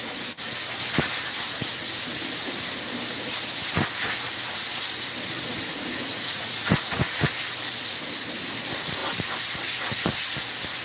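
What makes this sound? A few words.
air blow gun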